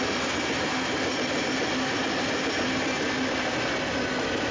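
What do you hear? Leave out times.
Norfolk Southern mixed freight train passing at close range.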